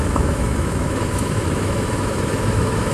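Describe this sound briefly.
Motorcycle engine running steadily at low speed while the bike rides over a loose gravel track, with tyre noise on the gravel.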